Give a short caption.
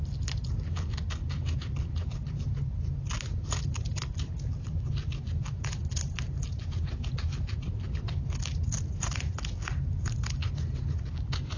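Guinea pig biting and chewing a slice of green bell pepper: crisp crunching clicks come in clusters with short pauses between, over a steady low hum.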